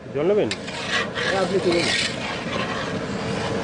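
A long metal ladle stirring thick curry in a large iron kadai, with irregular scraping strokes of metal against the pan. A brief voice sounds in the background about half a second in and again near two seconds.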